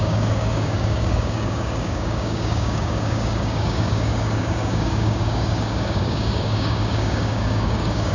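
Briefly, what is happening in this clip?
Steady machine running at constant speed: a loud, unchanging low hum with fainter higher tones over a noisy rush.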